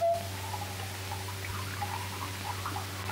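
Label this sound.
bird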